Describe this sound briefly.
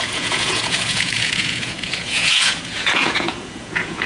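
Hands working ground elk meat on a plastic cutting board: a seasoning pouch handled and the meat squeezed, mixed and pressed around wooden skewers. It makes a run of irregular small crackles and rustles.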